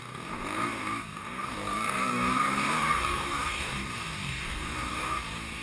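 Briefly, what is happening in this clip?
Honda CRF250R's single-cylinder four-stroke engine, heard up close from a camera on the bike, revving up and dropping back over and over as the rider accelerates, shifts and rolls off around a motocross track.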